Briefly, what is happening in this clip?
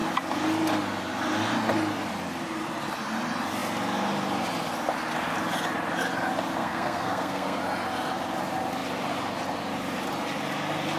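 Vehicle driving over a rough gravel track, heard from inside the cabin: the engine runs under load while the tyres crunch over loose stones, with many small knocks and rattles.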